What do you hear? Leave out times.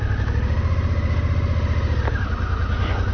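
Motorcycle engine running at a steady road speed over a heavy low rumble of wind and road noise, its pitch wavering slightly with the throttle.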